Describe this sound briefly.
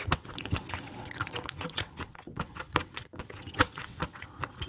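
Close-miked chewing and wet mouth sounds of a person eating seafood: a dense, uneven run of small sharp clicks and squelches.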